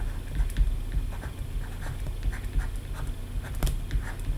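Stylus writing on a tablet screen: light, scattered taps and scratches of handwriting over a low, steady hum.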